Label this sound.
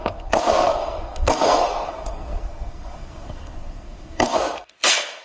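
rifle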